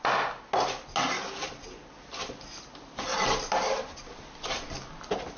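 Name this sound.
cleaver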